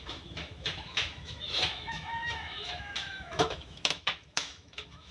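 A rooster crowing once, one long call starting about one and a half seconds in, with several short sharp clicks after it.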